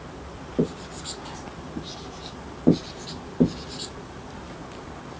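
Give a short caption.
Marker pen drawing small triangles on a whiteboard: faint, short squeaky strokes with a few soft taps of the tip against the board.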